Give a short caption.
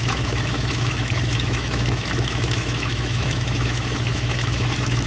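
Small garden pond waterfall: water trickling and splashing down stacked stone ledges into the pond, a steady, even splashing with no change.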